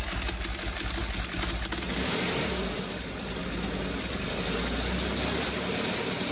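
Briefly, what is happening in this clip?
Norton Commando 850's air-cooled parallel-twin engine running, freshly restarted after an electric-starter install.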